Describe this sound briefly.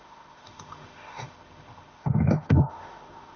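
Computer keyboard keystrokes and mouse clicks in four short clusters.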